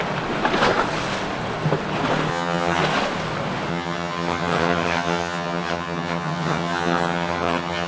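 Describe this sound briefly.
Boat engine running with a steady low drone, over a wash of water and wind noise on the microphone. A few short, sharp knocks or splashes break through.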